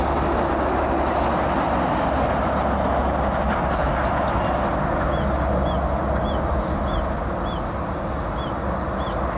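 Steady rush of traffic on the Kanmon Bridge expressway below, with a low hum underneath. About halfway through, a small bird chirps seven times in a row.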